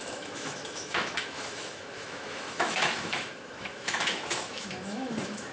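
A search dog working a scent search, with short irregular bursts of sniffing and movement on a concrete floor, a few close together about two and a half and three and a half seconds in.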